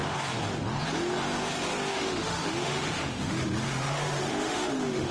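Mega truck's engine revving hard in a mud race, its pitch rising and falling again and again as the throttle is worked, over a steady rushing noise.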